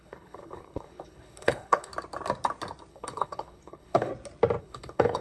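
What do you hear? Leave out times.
Glass clip-top jars being moved around in a sink of soapy water.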